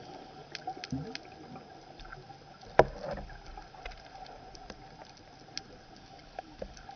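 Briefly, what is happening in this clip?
Underwater sound of a scuba diver breathing through a regulator.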